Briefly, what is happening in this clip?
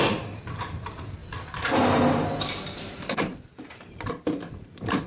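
Metal clunks and scrapes from the steel bracket and rollers of a bench grinder belt sander conversion being handled and fitted on a steel workbench.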